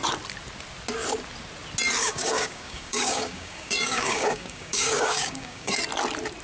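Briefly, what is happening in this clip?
A metal spoon stirring a curry in a cooking pot.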